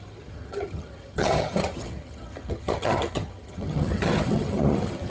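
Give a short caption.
Knocks, thuds and rustling of a person moving about close by and handling things.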